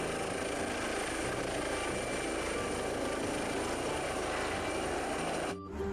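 Eurocopter EC135 air ambulance helicopter hovering low at close range: a fast, steady rotor chop under a high turbine whine. The sound cuts off suddenly near the end.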